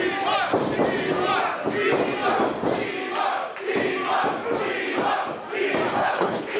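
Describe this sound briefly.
Small crowd yelling and cheering, many voices shouting over one another.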